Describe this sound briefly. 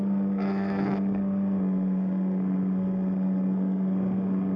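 Motors and propellers of a camera drone in flight, picked up by its onboard microphone.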